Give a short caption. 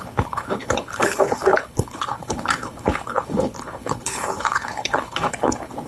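Close-miked eating sounds: two people chewing and biting into sauced fried chicken and black-bean noodles, a run of irregular short wet clicks.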